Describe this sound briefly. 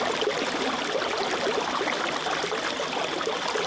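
Steady rush of running water, like a stream.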